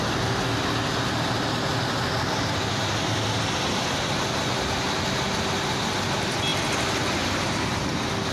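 Steady road traffic noise with vehicle engines running close by.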